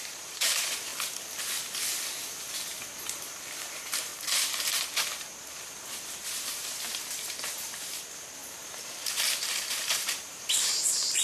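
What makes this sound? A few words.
cicada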